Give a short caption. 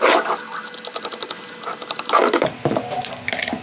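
Hands fitting a 3D-printed plastic clip onto a nail gun.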